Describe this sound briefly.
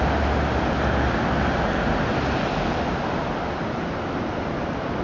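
Steady wash of city street traffic heard from high above.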